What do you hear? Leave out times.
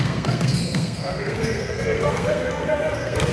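Basketball bouncing on a hardwood gym floor during play, with spectators' and players' voices calling out throughout in the echo of a large hall.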